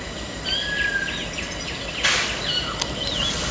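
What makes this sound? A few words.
train horn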